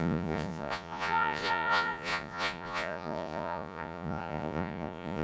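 Distant voices shouting across an outdoor soccer game, with one loud drawn-out yell about a second in. Scattered sharp clicks fall through the first half.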